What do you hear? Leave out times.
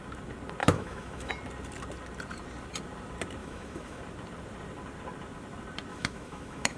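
Scattered sharp clinks and taps of eggs being cracked and a metal spoon knocking on a ceramic plate.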